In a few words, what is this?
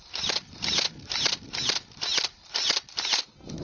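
toy blaster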